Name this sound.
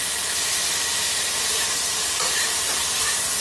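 frying food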